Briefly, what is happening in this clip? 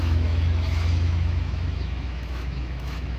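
A cutter blade scraping wet window tint off a car's door glass in short strokes, heard as scattered clusters of faint ticks over a steady low rumble.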